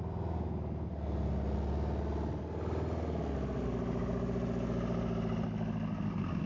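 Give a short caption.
Dune buggy engines running.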